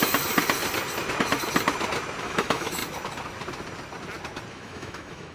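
Train wheels running on rails, with a steady rumble and hiss and irregular sharp clicks over the rail joints. The sound grows gradually quieter, then cuts off abruptly about five and a half seconds in.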